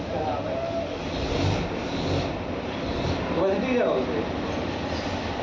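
A steady low rumble runs throughout, with a few faint scraping strokes as a hand rasp roughens a rubber inner tube for a puncture patch. A man's voice comes in briefly about three and a half seconds in.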